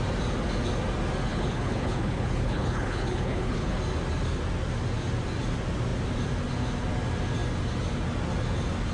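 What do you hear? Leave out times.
Steady loud din of a container ship's engine room: the 62,000-horsepower main diesel engine and auxiliary machinery running, heaviest in the low rumble and unchanging throughout.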